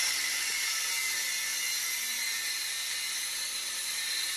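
Handheld angle grinder cutting through a bent metal steering stem of an electric scooter: a steady, high-pitched grinding whine with a hiss, holding an even pitch and level.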